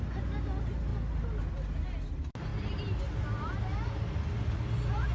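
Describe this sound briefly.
Minibus engine running with road noise, heard from inside the cabin while driving.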